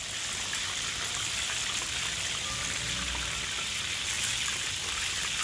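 Chicken pieces deep-frying in hot oil in a wok, a steady dense sizzle of bubbling oil, on the chicken's second fry of a double fry.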